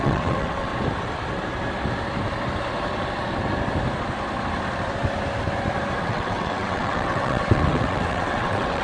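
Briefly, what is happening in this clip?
A truck's diesel engine idling steadily, with a few light knocks along the way.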